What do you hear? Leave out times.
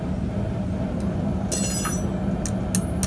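Steel rod and steel jig bar being handled on a steel block.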